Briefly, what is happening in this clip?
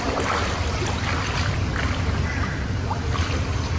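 Steady low rumble of outdoor background noise.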